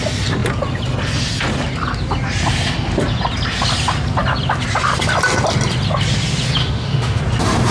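Chickens clucking in short, scattered calls over a steady background hum. A louder rushing noise sets in near the end.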